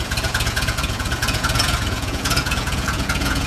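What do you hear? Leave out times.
The engine of a 1927 Indiana dump truck running steadily as the truck drives slowly.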